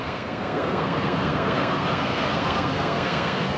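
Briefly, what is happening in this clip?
Boeing 787-8 Dreamliner's jet engines on landing approach.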